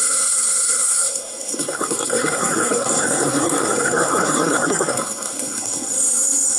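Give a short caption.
Scuba diver breathing through a regulator underwater.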